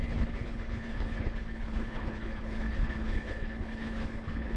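A vehicle's motor running steadily with a constant hum while wind buffets the microphone.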